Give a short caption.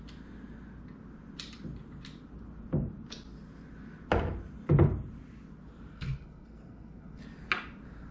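Light clicks and ticks of a small hand tool working on a crossbow's fittings during assembly.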